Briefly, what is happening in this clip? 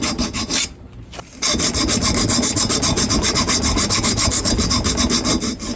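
Half-round hand file rasping back and forth in the intake port of a two-stroke engine cylinder, rounding off the port's square corners for porting. The scraping strokes run steadily.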